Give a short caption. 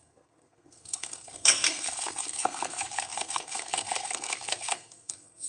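Wire whisk beating a milky liquid in a stainless steel bowl.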